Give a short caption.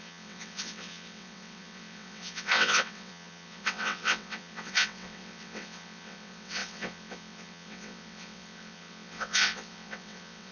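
Sparse small clicks and taps of hand-stitching leather clamped in a metal bench vise, as the awl and needles work through the leather, over a steady low hum.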